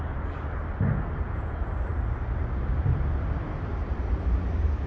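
City street ambience: a steady low rumble of distant traffic, with a single dull knock about a second in.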